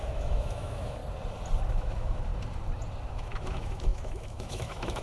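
Cast net hauled up out of the water by its rope, water splashing and dripping off the mesh from about three and a half seconds in, over a steady low rumble.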